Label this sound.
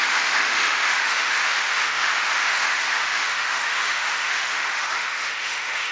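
applause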